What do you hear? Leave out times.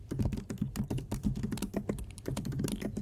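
Computer keyboard being typed on, a steady run of quick, irregular keystrokes over a low steady hum.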